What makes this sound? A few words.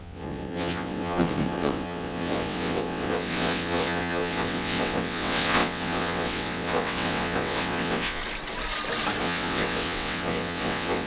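plastic bag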